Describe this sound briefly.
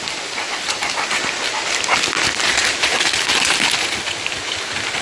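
Labrador retriever running past through dry leaf litter.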